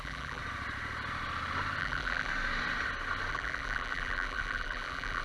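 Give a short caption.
KTM 790 Adventure R's parallel-twin engine pulling away and running along a gravel track.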